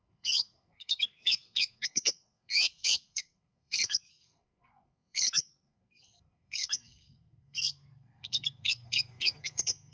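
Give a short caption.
Long-tailed shrike (cendet) singing energetically.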